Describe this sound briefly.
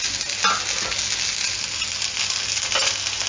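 Chopped green beans, carrots and capsicum sizzling in hot oil in a kadai as they are stir-fried: a steady hiss.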